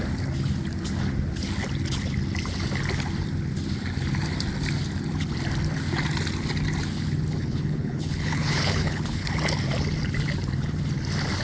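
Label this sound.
waves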